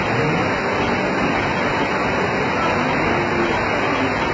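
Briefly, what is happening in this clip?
Steady, loud rushing noise without clear events, with faint voices showing through now and then.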